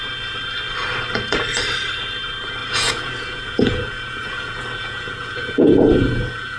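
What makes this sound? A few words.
knock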